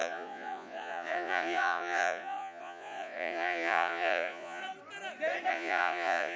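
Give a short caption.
A large crowd of men shouting over each other continuously, many voices at once with no single voice standing out.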